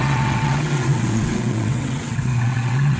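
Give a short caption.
Vehicle engines revving hard again and again, the pitch rising and falling with each push, as a four-wheel-drive pickup tows a loaded lorry through deep mud.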